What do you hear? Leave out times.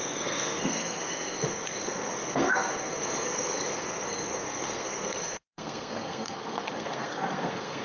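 Insects chirping steadily.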